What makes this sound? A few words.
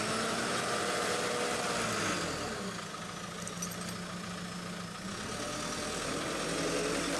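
telehandler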